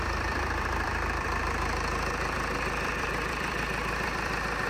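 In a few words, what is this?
diesel engine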